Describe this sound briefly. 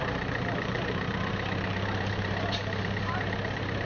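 Pickup truck engine running steadily at low revs as the truck creeps past, a low hum under the chatter of a roadside crowd.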